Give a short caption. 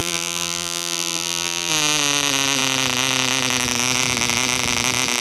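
Taipan 1.00 cc two-stroke model diesel engine running steadily at high speed, turning a propeller with a high-pitched drone.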